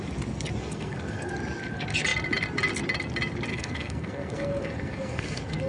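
Two cats eating chunks of wet cat food from a small metal plate: chewing with small clicks and clinks against the plate, starting about two seconds in, over steady background noise.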